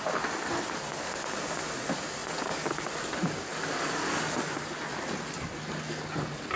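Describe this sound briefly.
A pig eating corn out of straw bedding: scattered light crunches and clicks of kernels being chewed, with rustling as its snout works through the straw.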